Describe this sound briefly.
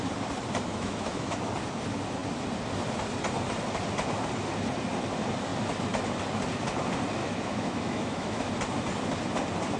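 Train of passenger coaches rolling past, the wheels clattering steadily over the rail joints.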